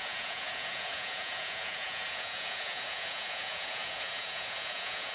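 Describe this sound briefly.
Handheld hair dryer running.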